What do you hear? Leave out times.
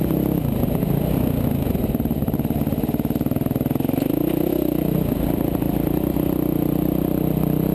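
Dirt bike engine under way, heard close from the rider's helmet camera. The revs rise and fall again and again as the rider works the throttle and gears over rough ground.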